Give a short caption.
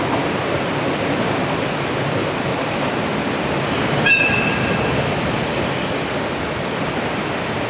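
A diesel locomotive hauling a Sanriku Railway railcar over a girder bridge: a steady rumble and rush of the running train.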